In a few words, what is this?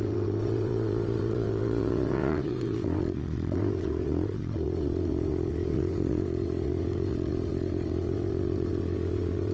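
dirt bike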